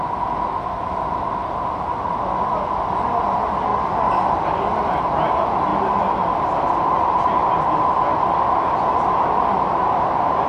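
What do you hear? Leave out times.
Kawasaki Heavy Industries & CSR Qingdao Sifang C151A metro train heard from inside the carriage.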